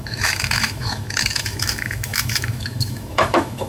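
Knife blade shaving curls off a maple stick: a few short scraping strokes through the wood, then two sharp clicks about three and a half seconds in.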